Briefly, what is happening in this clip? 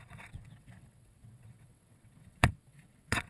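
Young chicks pecking and knocking at a camera sitting among them.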